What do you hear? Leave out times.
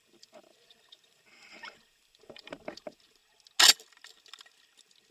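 Underwater sound picked up by a submerged camera: a low steady water hum with scattered clicks and knocks.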